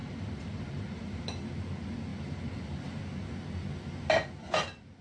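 Kitchen tongs clink sharply twice against a dish, half a second apart, about four seconds in, over a steady low hum that drops away right after.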